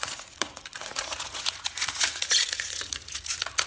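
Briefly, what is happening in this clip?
Clear plastic packaging crinkling and a white foam wrap rubbing and crunching as they are pulled by hand off a stainless steel donut cutter. The sound comes as irregular crackles and rustles.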